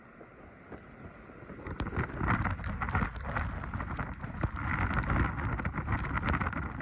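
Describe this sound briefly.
Storm-force wind, gusting to about 55 knots, blasting across a sailing ship's deck and buffeting the microphone with a heavy rumble and crackle, over the rush of breaking seas.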